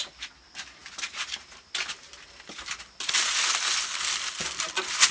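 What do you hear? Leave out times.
Metal rack and baking tray clattering and scraping, in irregular knocks and scrapes, as a foil-wrapped roast is slid into a brick wood-fired oven.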